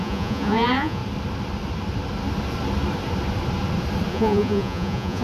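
A toddler's short rising whine about half a second in, with a briefer vocal sound near the end, over a steady background hum.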